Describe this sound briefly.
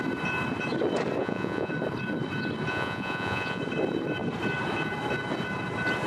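Freight train of Herzog hopper cars rolling past at a steady speed: a continuous rumble of steel wheels on the rails, with faint steady high-pitched ringing tones over it.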